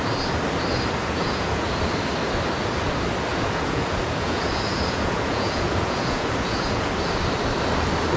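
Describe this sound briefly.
Steady rush of flowing stream water.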